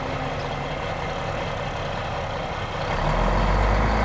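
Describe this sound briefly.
Mack E7 12-litre inline-six diesel of a 1993 Mack CH613 truck running as the truck drives slowly at low speed.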